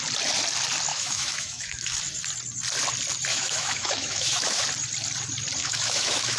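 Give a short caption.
Water splashing and sloshing at the edge of a reservoir bank as hands work in the shallow water.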